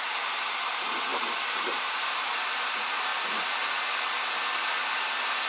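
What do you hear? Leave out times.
Handheld hair dryer blowing with a steady rushing noise and a faint motor hum.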